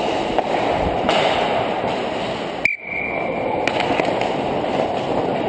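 Ice hockey skating heard through a helmet-mounted camera: a steady scraping rumble of skate blades on ice and rushing air, with a few sharp clicks of sticks or puck. The sound cuts out for a moment about halfway, followed by a faint high tone lasting about a second.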